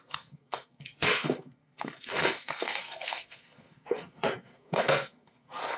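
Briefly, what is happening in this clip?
Trading-card packaging being handled and opened: irregular crinkling and rustling of a foil pack wrapper and cardboard box.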